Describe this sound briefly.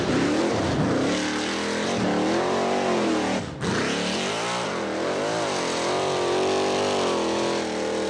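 Rock bouncer buggy's engine revving hard on a steep hill climb, its pitch swinging up and down over and over as the throttle is worked.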